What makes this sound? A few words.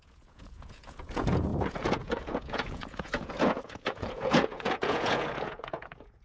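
clatter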